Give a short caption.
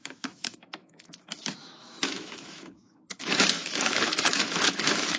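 Plastic shrink-wrap and thin plastic water bottles crinkling and crackling as they are handled.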